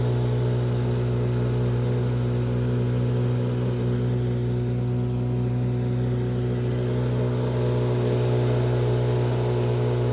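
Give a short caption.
A small passenger boat's motor running steadily under way, a continuous hum at an even pitch.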